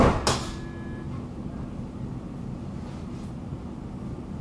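Sliding doors of a Stockholm metro car closing, two quick loud thuds within the first half-second as they shut, while a steady high tone stops about a second in. After that the stopped train's steady low hum carries on.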